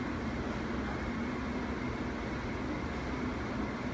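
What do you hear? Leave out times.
Extraction booth's blower running steadily: an even rushing noise with a low hum.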